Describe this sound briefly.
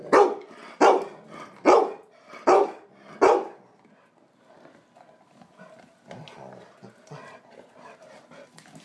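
Dog barking repeatedly in play, in quick runs of short barks.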